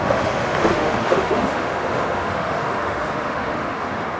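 Steady rush of road traffic: cars passing on a wide street.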